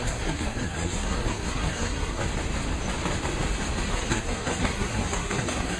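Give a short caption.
Freight train cars rolling past: a steady rumble of steel wheels on rail with the clickety-clack of wheels over rail joints.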